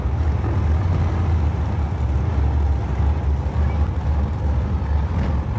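Monster truck engines idling together, a loud, steady, deep rumble.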